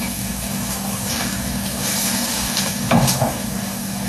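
Steady hiss of food cooking on the stovetop, over a low steady hum, with a brief clatter a little past three seconds in.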